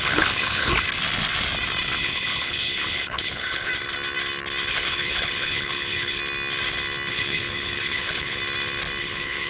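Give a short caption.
Traxxas Summit RC truck's electric motor and gear train whining steadily while driving over sand, heard through a camera mounted on the truck.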